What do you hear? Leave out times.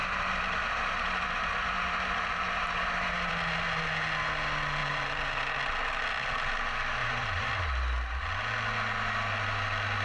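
BMW S1000RR inline-four sportbike engine running at moderate revs, with a loud rush of wind over the bike. The engine note eases down and back up a few times.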